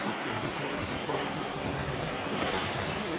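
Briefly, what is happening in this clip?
Siang River rushing through rapids.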